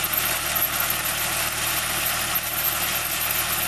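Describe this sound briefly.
Insects trilling steadily at two high pitches.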